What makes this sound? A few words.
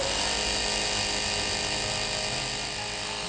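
sewing machine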